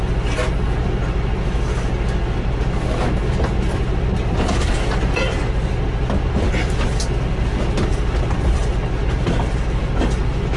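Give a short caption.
Scattered knocks, bumps and scrapes of an RV refrigerator being shifted and worked out of its cabinet, over a steady low hum.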